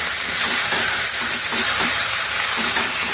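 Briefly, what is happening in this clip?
Rice dumplings and tomato-onion masala frying in oil in a steel pan, a steady sizzle, while a spatula stirs them and now and then knocks or scrapes against the pan.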